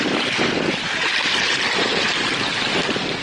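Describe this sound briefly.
Wind buffeting the microphone over the steady wash of waves against jetty rocks.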